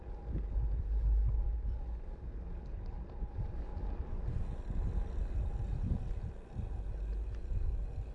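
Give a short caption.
Wind buffeting the microphone of a camera on a moving bicycle, a steady low rumble.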